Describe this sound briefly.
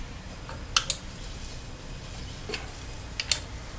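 Allen key working the bolts of a scooter exhaust's lower bracket as they are tightened by hand.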